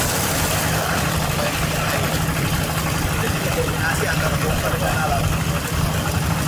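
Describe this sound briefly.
Engine-driven irrigation water pump running steadily, with water gushing from its outlet pipe.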